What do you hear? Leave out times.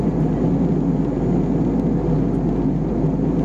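Steady cabin noise of an Airbus A320-family jet airliner in flight, heard from a window seat: an even, deep rush of engine and airflow noise with a constant low hum.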